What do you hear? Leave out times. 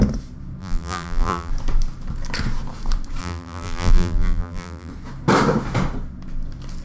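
Cardboard case being opened and the trading-card hobby boxes inside lifted out and stacked.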